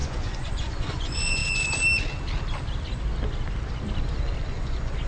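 A bird's single long whistled note, clear and held at one pitch for about a second, about a second in, over a low steady rumble, with a few faint short chirps around it.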